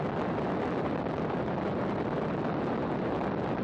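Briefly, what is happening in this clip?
Steady in-flight noise of a Mooney M20C light aircraft: wind rushing over the camera's microphone mixed with the drone of the engine and propeller, loud and unchanging.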